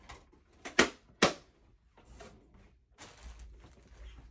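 Handling noise as a large die-cutting and embossing machine is fetched: two sharp knocks about half a second apart, then a longer rustling, scraping shuffle.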